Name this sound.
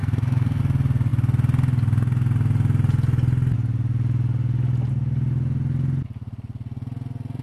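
tractor engine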